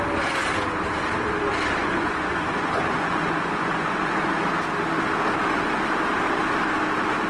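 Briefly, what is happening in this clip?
Mitsubishi Fuso Rosa minibus running on its route, heard on board.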